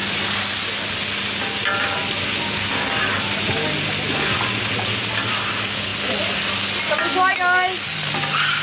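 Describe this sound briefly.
Chicken thighs sizzling on a hot flat-top griddle, a steady frying hiss. Now and then there is a sharp click of the metal tongs and spatula against the plate.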